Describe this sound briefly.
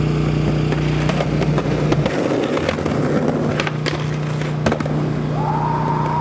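Skateboard wheels rolling on concrete.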